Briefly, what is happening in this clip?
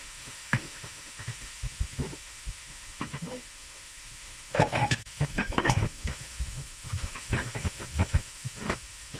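Diced vegetables sizzling in a frying pan while being stirred with a spatula, the steady hiss of frying broken by frequent scraping and tapping clicks.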